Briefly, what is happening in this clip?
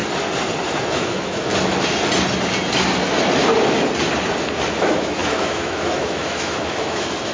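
Freight cars (covered hoppers and centerbeam lumber flatcars) rolling past close by: steady rumble and clatter of steel wheels on the rails, with sharp clicks as wheels cross rail joints.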